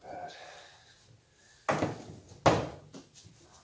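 Handling noise from a car seat back being worked over on a metal tool chest: two loud, sudden knocks with a scrape, under a second apart, as the seat-back frame and its cover are shifted. A small click near the end.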